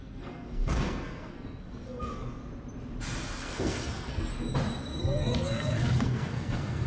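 Roller coaster train being dispatched from its station: a thud about half a second in, a loud hiss of air from about two and a half seconds in, then a steady low hum as the train starts to roll, with a few short squeaks.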